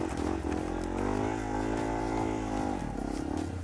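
Small single-cylinder four-stroke dirt bike engine under throttle, revving up and down. The revs dip just after the start, hold for a couple of seconds, then drop off a little after three seconds in.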